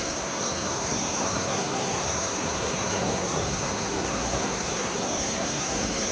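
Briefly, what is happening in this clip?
A steady, high-pitched chorus of night insects over an even background hiss.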